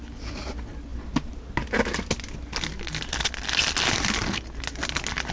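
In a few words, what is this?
booster pack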